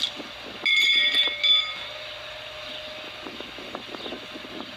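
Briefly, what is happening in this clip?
Steel pitching horseshoes clanking and ringing against each other as they are gathered from the pit.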